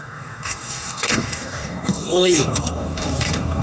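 Handling knock about a second in as a phone is pressed into place on a car dashboard, over the low rumble of the car; a brief voiced sound comes about halfway through.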